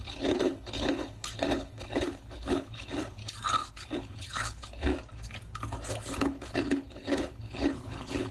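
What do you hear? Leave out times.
Close-miked crunching and chewing of frozen cola ice bars.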